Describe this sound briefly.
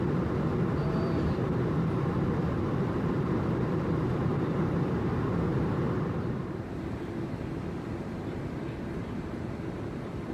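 Steady cabin noise of a Boeing 787-8 in cruise flight, the rush of air past the fuselage and the distant engines.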